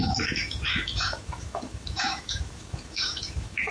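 A cat chewing and licking cooked mackerel pieces in gravy: faint, irregular wet clicks and smacks of teeth and tongue, with a sharper click right at the start.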